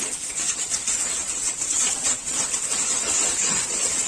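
Thin clear plastic packet crinkling and rustling in the hands as it is worked open, with small irregular crackles throughout.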